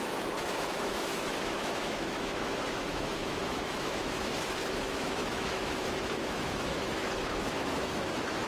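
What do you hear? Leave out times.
Steady rush of wind and breaking surf.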